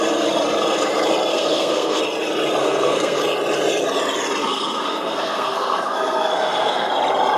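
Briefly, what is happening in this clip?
00 gauge model diesel train running past close by.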